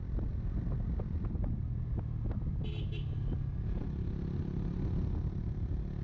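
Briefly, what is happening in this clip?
Motorcycle engine running steadily while riding, under heavy wind buffeting on the microphone and road rumble.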